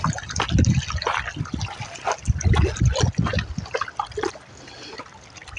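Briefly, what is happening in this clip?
Dogs splashing and wading in shallow lake water at a rocky shore, mixed with irregular crunching steps on loose stones.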